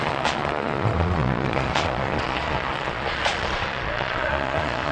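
Ice hockey skates carving and scraping the ice during play, a steady rushing noise with a sharp click about every second and a half.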